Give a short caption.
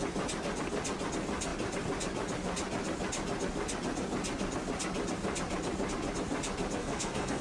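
Baldwin 2-8-2 steam locomotive working at full power up a climbing grade, heard close to its driving wheels: a steady, dense running noise with a fast, even run of sharp clicks.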